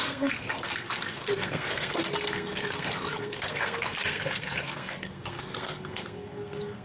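Hands working raw chicken pieces in a wet steel bowl: irregular wet squelching and splashing, with many short clicks.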